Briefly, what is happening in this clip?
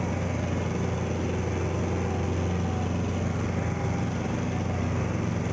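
Sonalika DI 750 tractor's diesel engine running hard and steady under heavy load while pulling a harrow through soil, pouring out black smoke. The engine note holds even, with no revving up or down.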